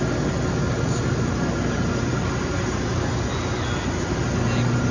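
Steady drone of a Cessna 425 Conquest I twin turboprop in flight, heard from inside the cabin, with an even rushing noise under a low, steady hum.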